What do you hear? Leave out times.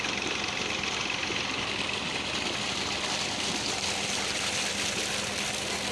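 Tractor's diesel engine running steadily at constant speed, powering an irrigation water pump.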